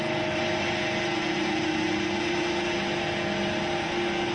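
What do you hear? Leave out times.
Electric motor and gear drive of an Uzor-N1 benchtop cold-forging machine running as a 20×20 square profile tube is rolled through its forging-block rollers.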